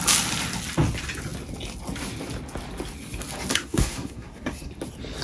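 A bite into a flaky-pastry chicken tikka pasty, with a faint crunch just after the start, then quiet chewing with a few soft crackles of the pastry.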